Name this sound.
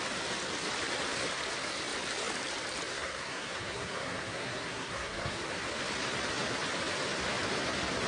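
noise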